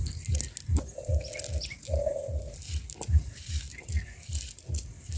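Cast net being handled and picked through by hand, with scattered small clicks and crinkling. A low rhythmic thudding, three to four beats a second, runs underneath, and two short steady calls come in about one and a half and two and a half seconds in.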